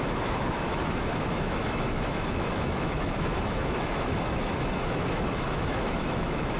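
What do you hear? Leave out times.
Steady rush of wind on the microphone and road noise while riding a 2000 W e-bike at speed, even in level throughout.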